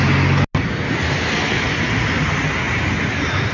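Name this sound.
train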